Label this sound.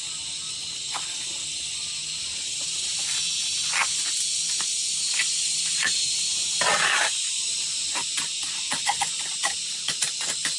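insects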